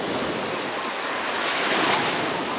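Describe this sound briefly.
Small sea waves breaking and washing up on a beach.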